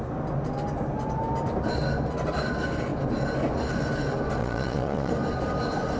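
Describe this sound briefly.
Tram running along the track with a steady rumble.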